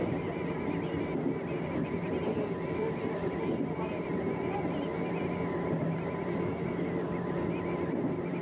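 Electric commuter train running at a steady speed, heard from inside the cab: a constant rumble of wheels on rail with a low hum, a steady high tone and a faint wavering whine.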